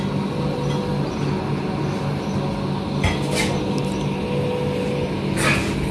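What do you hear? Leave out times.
Open-air restaurant terrace ambience.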